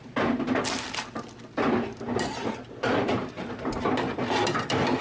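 Metal tongs scraping and clacking against the steel griddle top as seared chicken breasts are lifted off, in several bursts of clatter about a second apart.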